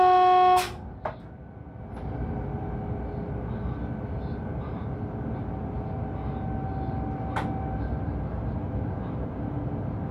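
Electric locomotive's horn sounded once from the cab: a single steady tone of about a second, starting and stopping abruptly. Around it, the steady running rumble of the train heard from inside the cab.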